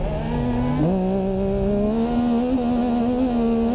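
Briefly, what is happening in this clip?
Several Yamaha YXZ side-by-sides racing on a dirt track, their three-cylinder engines revving up and down, the pitch climbing and dropping again and again as they accelerate and shift.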